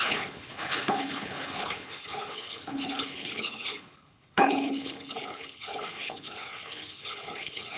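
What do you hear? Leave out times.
Wooden spatula stirring and scraping milk and sugar around a non-stick wok in repeated strokes as the mixture is cooked down over low heat into condensed milk. The stirring stops briefly a few times.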